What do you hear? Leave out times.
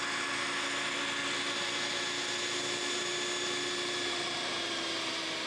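RC scale model helicopter on a Century Falcon frame: a steady whine from its motor and rotors that grows louder as it comes in low to hover and land.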